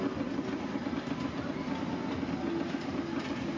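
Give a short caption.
Steady, loud mechanical din of fairground rides, with a rattle like the wheels of a kiddie-car ride running on its small rail track.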